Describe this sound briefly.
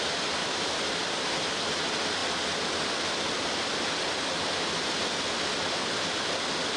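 The Gastein waterfall in flood: a huge mass of high water rushing down the rock, a loud, steady, unbroken rush of falling water.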